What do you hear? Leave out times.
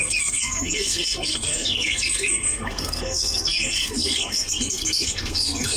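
Small songbirds chirping and twittering continuously, many quick high chirps and short trills overlapping.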